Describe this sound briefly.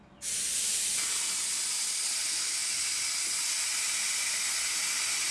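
Strasburg Rail Road No. 90, a 2-10-0 steam locomotive, venting steam while standing.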